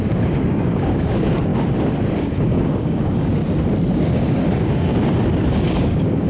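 Chairlift ride: a steady low rumble from the chair and haul rope running over a lift tower's sheave wheels, mixed with wind on the microphone.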